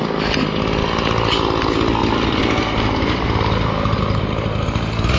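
Gasoline engine-driven saw running steadily with a ragged cutting noise and scattered clicks. It grows louder near the end as the engine revs up.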